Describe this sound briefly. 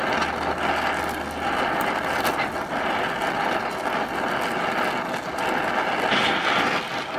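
Oxy-fuel brazing torch hissing steadily as brass rod is melted onto a steam engine piston to build up low spots.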